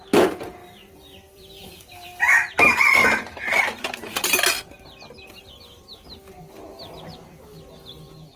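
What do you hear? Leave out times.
Chickens clucking.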